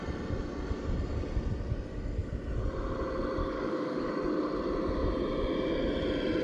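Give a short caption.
Traxxas TRX4 RC crawler under way, its Sense Innovations ESS Dual Plus sound unit playing a simulated engine through its speakers.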